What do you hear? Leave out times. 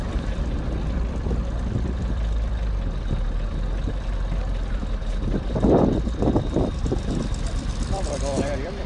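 A car engine idling steadily with a low rumble, while people talk in the background.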